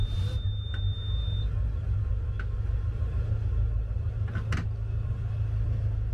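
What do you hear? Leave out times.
Twin MerCruiser 7.4 L big-block V8 inboards of a Sea Ray 330 Sundancer being started at the helm.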